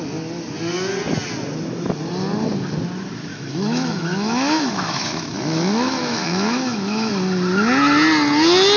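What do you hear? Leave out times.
Sport motorcycle engines revving up and dropping back again and again, several bikes at once.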